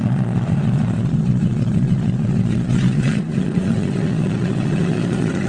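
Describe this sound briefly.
Dodge D100 pickup truck's engine running steadily.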